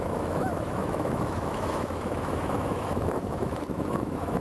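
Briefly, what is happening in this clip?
A formation of helicopters passing overhead: a steady rotor-and-engine drone mixed with wind noise on the microphone.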